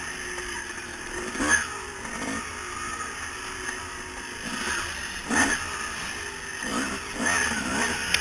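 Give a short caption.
2000 Yamaha YZ250's two-stroke single-cylinder engine revving up and down as the bike is ridden hard over dirt trail.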